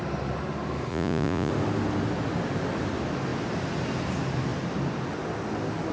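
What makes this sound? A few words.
rumble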